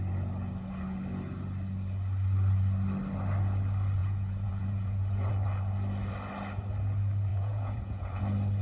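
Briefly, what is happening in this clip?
Avro Lancaster's four Rolls-Royce Merlin V12 engines in flight, a deep, steady propeller drone that swells and eases several times as the bomber circles.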